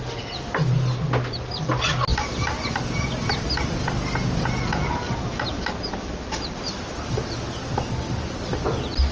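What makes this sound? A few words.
knife chopping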